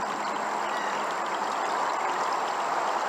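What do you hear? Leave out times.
Shallow creek water flowing and rippling over stones: a steady, even rush of water.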